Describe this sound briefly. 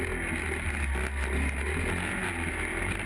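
Small Honda 50cc four-stroke single-cylinder dirt bike engines running on a trail ride, the revs rising and falling with the throttle.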